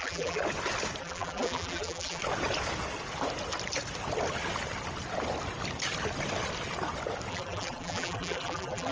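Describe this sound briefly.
A steady rushing hiss of light surf and breeze at the shoreline.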